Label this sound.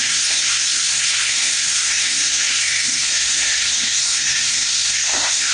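ambience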